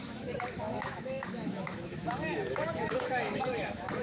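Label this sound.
claps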